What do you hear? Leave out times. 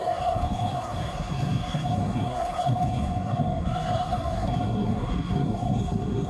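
Fliteboard Ultra eFoil's electric motor and propeller whining at a steady, slightly wavering pitch as the board flies on its hydrofoil. Under the whine, a rumble of wind on the microphone comes and goes.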